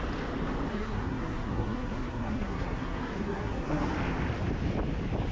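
Surf washing in over lava boulders and rock shelf, a steady rushing of broken water, with wind rumbling on the microphone throughout.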